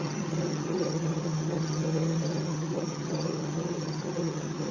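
Insects chirping: short high chirps repeating at a steady rhythm, over a low steady hum.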